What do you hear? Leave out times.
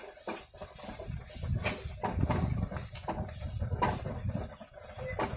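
Bullock cart rolling along a dirt lane: a low, uneven rumble from the wheels with irregular knocks and clinks.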